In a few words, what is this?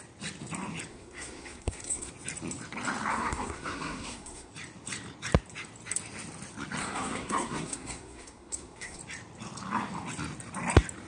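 dog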